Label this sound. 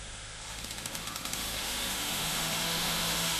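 chainsaw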